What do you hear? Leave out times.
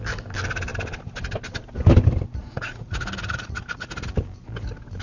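Hand tool working the fastener that holds the shoe on a Milwaukee reciprocating saw.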